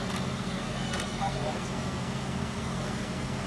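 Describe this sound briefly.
A steady low mechanical hum with scattered voices over it.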